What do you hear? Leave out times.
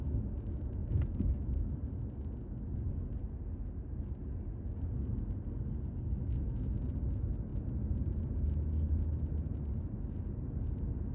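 A car driving, heard from inside: a steady low engine and road rumble.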